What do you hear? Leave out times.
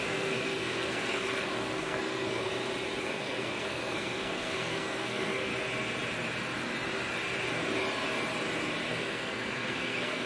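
Workhorse vacuum cleaner running steadily over carpet.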